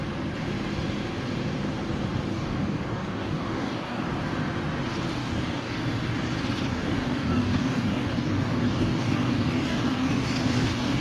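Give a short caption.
Claas Jaguar 970 self-propelled forage harvester chopping maize under load, with tractors running alongside.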